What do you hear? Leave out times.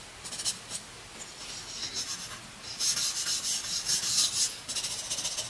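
Charcoal stick drawn across drawing paper in a series of short strokes, a faint, dry scratching hiss that comes and goes.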